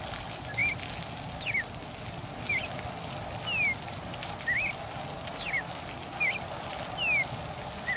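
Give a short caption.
Steady rain with a cardinal calling over it.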